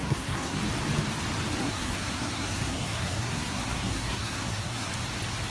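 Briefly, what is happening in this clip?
Heavy rain falling steadily onto flooded pavement.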